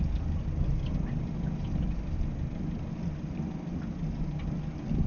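Wind rumbling on the microphone, with water lapping against the boat's hull.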